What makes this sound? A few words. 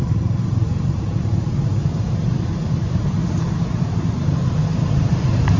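vehicle engine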